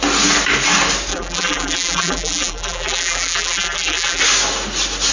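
Fine sandpaper rubbed by hand over the sealed wooden side of a cabinet in quick back-and-forth strokes, about two or three a second. It is smoothing the dried finish coat before another coat goes on.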